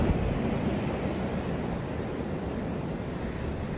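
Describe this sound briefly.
Ocean surf.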